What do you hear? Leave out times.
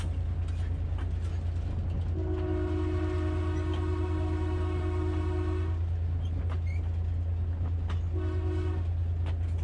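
Diesel locomotive horn, the GMD-1's, blowing a long, a long, a short and a long blast: the grade-crossing signal. Under it run the steady low rumble of the moving train and scattered clicks from the rails.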